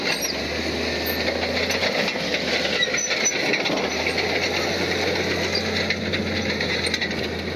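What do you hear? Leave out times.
Crawler bulldozer working: its diesel engine runs steadily under a continuous metallic clatter of the tracks, with scattered sharp clicks.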